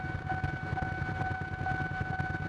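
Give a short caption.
Several motorcycles and scooters idling while stopped in a queue, a steady low rumble. A constant high-pitched tone sounds over it without a break.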